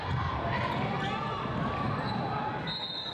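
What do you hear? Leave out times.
Live basketball game sound in a large gym: a ball being dribbled on the hardwood court under the shouts and chatter of players and crowd.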